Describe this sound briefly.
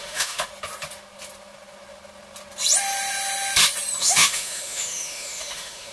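Cordless drill driving screws into white pine roof framing, running in short bursts.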